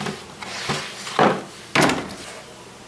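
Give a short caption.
A series of irregular knocks and clunks, about ten in all.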